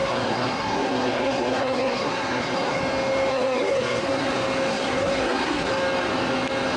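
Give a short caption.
Steady machinery hum with several constant tones, as of large fans or motors running.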